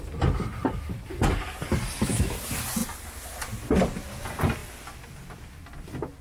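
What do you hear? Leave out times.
Irregular knocks, clicks and bumps of someone moving about inside a cramped metal aircraft cockpit: footsteps on the floor and contact with the fittings.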